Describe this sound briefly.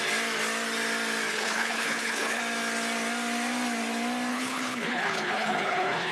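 Nissan S13 drift car's turbocharged SR20DET four-cylinder revving hard, its pitch climbing and dropping again and again through the drifts, over squealing, skidding tyres.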